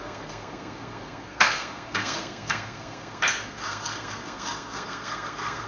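A few sharp metallic clicks and knocks from a hand tool on an aluminium window frame, followed from about halfway in by rhythmic scraping of the tool against the frame, several strokes a second.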